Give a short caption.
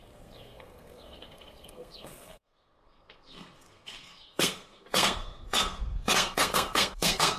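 A hammer striking a rusty steel rod laid across a concrete block: about fourteen sharp, ringing metallic blows, the first two spaced apart.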